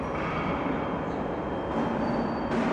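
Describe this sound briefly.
Rotary tube filling machine running: a steady mechanical whir with irregular metal clanks and knocks.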